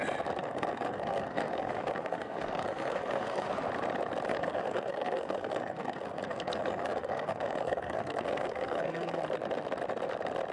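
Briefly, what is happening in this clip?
Steady rush of wind on a bicycle-mounted camera's microphone while riding along a road.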